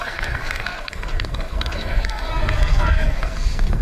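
Open-air cricket ground ambience after a wicket: faint, distant voices of players on the field, over a steady low rumble with a few scattered sharp clicks.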